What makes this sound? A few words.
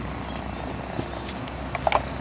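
insects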